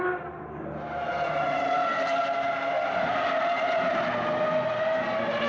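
Single-seater racing car engine running at high revs, a strong pitched note with many harmonics that drifts slightly lower near the end. A different engine note is heard briefly at the start before it.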